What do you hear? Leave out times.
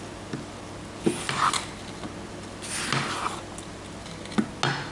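Spatula knocking and scraping against a stainless steel mixing bowl while folding cocoa powder and flour into whipped egg batter. The taps are irregular.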